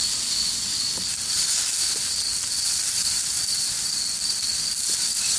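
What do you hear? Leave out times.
Mici sizzling on a wire grill over charcoal embers: a high hiss that swells and fades.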